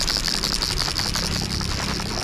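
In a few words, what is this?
fly reel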